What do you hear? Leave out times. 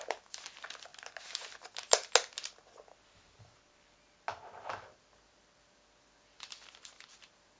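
Pattern paper crinkling and rustling in irregular bursts as it is handled, mixed with sharp clicks from a small clear plastic case being opened and fiddled with.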